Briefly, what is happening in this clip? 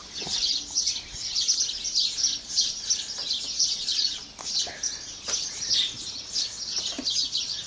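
Many small birds chirping in a dense, unbroken chorus of rapid high chirps.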